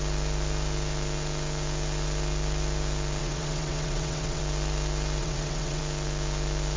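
Steady electrical hum with a constant hiss, the noise floor of an old film transfer. It does not change at all as the aircraft flies past, and no engine is heard.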